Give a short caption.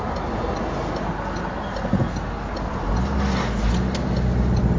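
Car driving, heard from inside the cabin.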